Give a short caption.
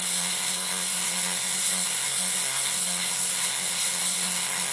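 A 1945 French Stab 1.25 cc two-stroke model diesel engine running steadily at about 5600 rpm.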